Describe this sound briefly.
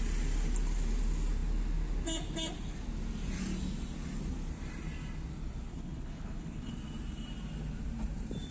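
Traffic noise with a steady low rumble of a moving vehicle, cut by short vehicle horn toots.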